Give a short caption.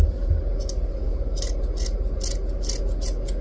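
Scissors snipping through a yarn pom-pom as it is trimmed into shape: quick crisp snips in runs of several, broken by short pauses, over a faint steady hum.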